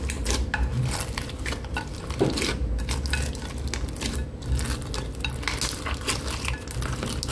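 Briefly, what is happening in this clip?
Hands squishing and kneading fluffy slime packed with candies and sprinkles: a constant run of irregular sticky crackles, pops and small crunches.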